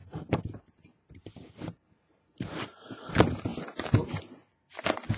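A trading card box and pack being handled and opened by hand: a few knocks and clicks, then about two and a half seconds in a stretch of crinkling and tearing of the wrapping, with more crinkling near the end.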